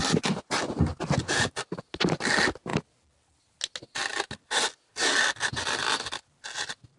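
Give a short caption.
Irregular scraping and rubbing: handling noise from an inspection camera and its scope cable being worked into a furnace heat exchanger.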